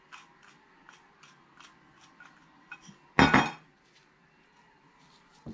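Pepper shaker with a metal lid being shaken in quick strokes, a short rattling click about three times a second, then set down with one loud knock on the stone countertop about three seconds in. A softer thump follows near the end.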